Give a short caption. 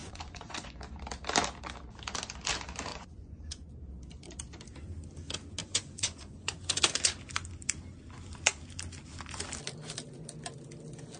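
Cardboard graphics card box and packaging being handled: irregular clusters of clicks, taps and rustles.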